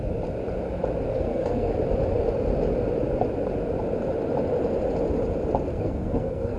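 A car driving slowly past a walking horse, its engine and tyre noise rising over the first two seconds and then holding steady, with a few faint hoof clicks on the tarmac.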